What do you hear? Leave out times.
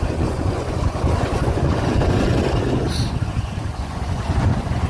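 Motorcycle ride heard from the bike: gusty wind rumble on the microphone over the motorcycle's engine and road noise.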